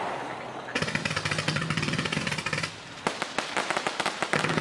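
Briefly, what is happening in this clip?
Miracle Fireworks 'High Energy', a 136-shot Z-shape finale cake, firing.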